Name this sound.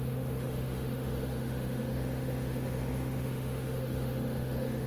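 outboard motor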